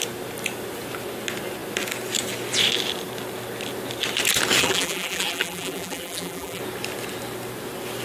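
Paper rustling and light clicks as a page of a spiral-bound booklet is handled and turned, the loudest rustle coming about halfway through, with smaller taps and rustles before it.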